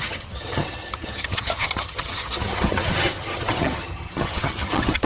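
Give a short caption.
Thumps, knocks and rustling as someone climbs into a Caterpillar 329E L excavator cab and settles into the seat.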